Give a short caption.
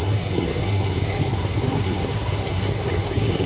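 Oil-press machinery with a vacuum oil filter running with a steady low hum while the vacuum pulls the pressed oil through the filter cake.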